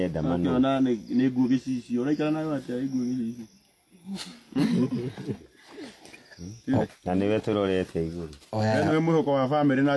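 Speech only: a voice talking in phrases, with a pause about four seconds in.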